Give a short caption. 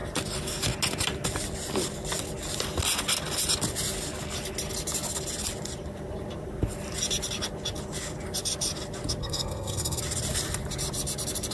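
A marker nib rubbing on paper as a picture is coloured in, faint, in short strokes with brief pauses.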